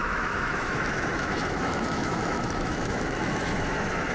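Camping gas stoves burning with a steady hiss, and sausages sizzling and crackling in a frying pan on a remote-canister burner.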